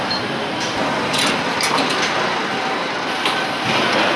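Engine assembly line ambience: a steady machinery hum with a handful of sharp metallic clicks and clanks of tools and parts scattered through it.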